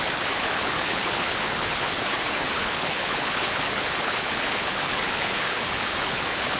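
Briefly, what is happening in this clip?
Jet engine running with a steady, loud rushing roar.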